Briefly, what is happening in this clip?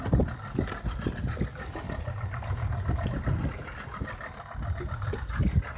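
Wind rumbling on the microphone in irregular gusts over the steady hum of a small boat's idling outboard motor.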